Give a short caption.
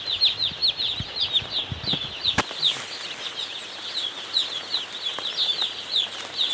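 A dense chorus of hundreds of baby chicks peeping, many short high chirps overlapping without a pause.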